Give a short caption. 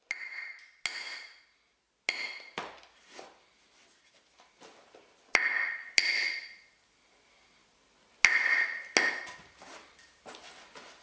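Hammerstone striking the edge of a large stone core: hard-hammer percussion detaching flakes. About eight sharp cracks, mostly in pairs, each with a brief ring, with lighter clicks and clatter between them.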